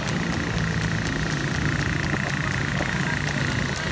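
Several small motorcycles running along together at a steady speed, their engines making a continuous drone, with a faint quick regular ticking over it.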